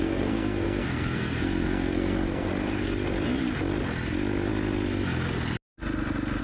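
Off-road motorcycle engine running while riding, its pitch wavering up and down with the throttle. Just before the end the sound drops out for a moment, then the engine carries on with a rougher, choppier sound.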